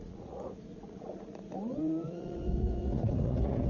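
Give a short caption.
Bow-mounted electric trolling motor whining.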